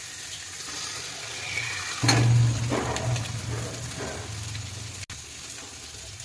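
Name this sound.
frying food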